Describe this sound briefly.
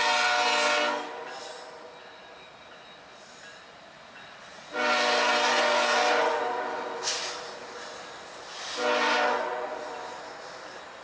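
Nathan K5HL five-chime locomotive horn sounding a series of blasts.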